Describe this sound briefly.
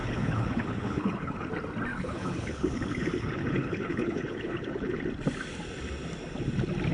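Underwater sound through a GoPro housing: a scuba diver's regulator breathing.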